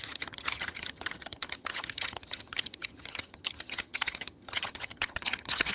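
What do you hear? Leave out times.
Thin clear plastic packaging bag crinkling and crackling as it is handled and pulled open around a foam squishy, in dense runs with brief pauses.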